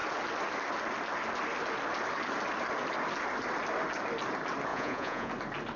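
A large audience in a lecture hall applauding at the close of a talk, steady clapping that fades out near the end.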